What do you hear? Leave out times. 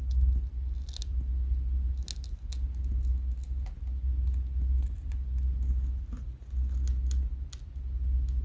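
Plastic opening picks and nylon spudgers clicking and scraping along the glued screen edge of an iPhone 13 as the display is pried up from the frame. Irregular small clicks and scratches.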